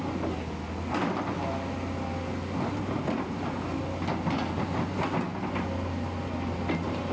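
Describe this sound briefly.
Diesel earthmoving machinery working, led by a Volvo crawler excavator digging soil. The engine drones steadily, a whine rises and falls as the engine and hydraulics load and ease, and the bucket and soil knock and clank irregularly.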